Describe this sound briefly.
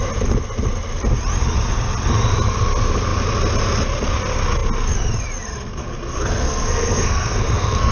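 Traxxas Slash RC truck heard from a camera mounted on it: its electric motor and gears whine up and down in pitch as it speeds up and slows down again and again, over heavy rumble from the tyres on rough asphalt.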